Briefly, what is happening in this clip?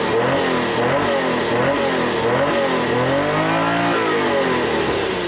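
Supercar 12-cylinder engine revved repeatedly while the car stands still, heard from inside the cabin.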